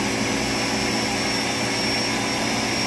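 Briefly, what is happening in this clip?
Ninja Professional 1000-watt countertop blender running steadily, grinding roasted peanuts into peanut butter paste. The motor noise stays constant, with a steady high whine over it.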